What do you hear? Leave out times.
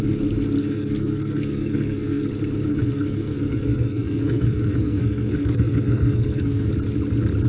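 Minn Kota electric trolling motor driving a kayak, a steady unchanging hum over a low rumble of water and wind.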